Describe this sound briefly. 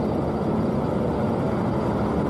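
Large intercity coach bus driving up and passing close by: steady engine and road noise.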